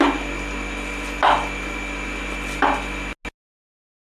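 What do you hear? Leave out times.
Small lumps of soft dough dropped one at a time onto a steel plate.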